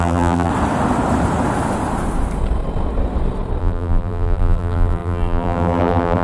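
City street traffic noise: cars running past in a steady wash of sound. The sound changes about two seconds in, with less hiss in the upper range.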